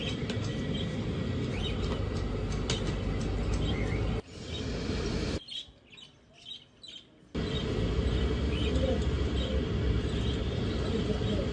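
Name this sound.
bird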